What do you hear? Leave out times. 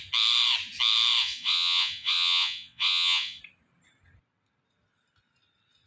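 Indian ringneck parakeet screeching.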